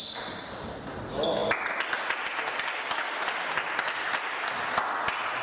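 Table tennis ball pinging off table and bats at the close of a rally, then from about one and a half seconds in spectators clapping and cheering until the end.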